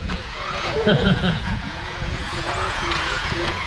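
A man laughs about a second in, over the steady hiss and whine of electric 1/10-scale four-wheel-drive RC buggies running on the dirt track.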